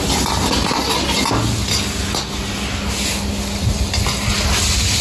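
A metal ladle stirring and scraping in a wok of rice cooking down in seasoned broth, with a steady sizzle. The ladle knocks sharply against the wok about four times in the first two and a half seconds.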